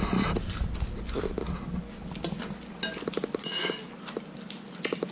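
A person eating: chewing, with small clicks of a spoon and chopsticks against dishes. One louder, brief ringing clink comes about three and a half seconds in.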